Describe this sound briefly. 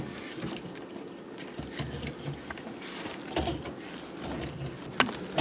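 Handling noise from work inside a sink cabinet: scattered knocks, clicks and scrapes.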